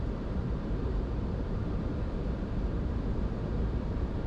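Steady low rush of airflow and engine noise inside a Boeing 737-800 cockpit on final approach.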